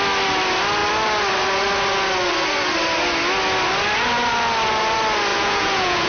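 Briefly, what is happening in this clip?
FPV racing quadcopter's brushless motors and propellers whining, the pitch rising and falling constantly with throttle changes, over a steady hiss.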